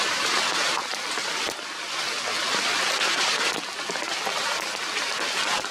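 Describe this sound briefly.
Rain pattering steadily.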